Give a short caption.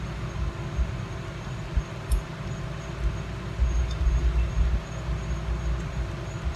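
Scattered small clicks and plastic rattles as the parts of a plug's strain relief are fitted by hand into its plastic housing, with low handling bumps, over a steady faint hum.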